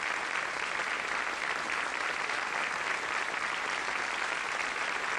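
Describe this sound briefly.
A large audience applauding steadily.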